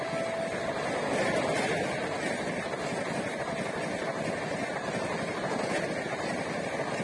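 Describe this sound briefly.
Indian Railways express train of LHB coaches passing close at speed.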